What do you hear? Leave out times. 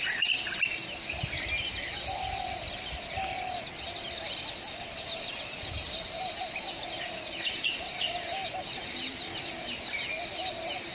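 Marshland birds chirping and calling over a steady high-pitched insect buzz.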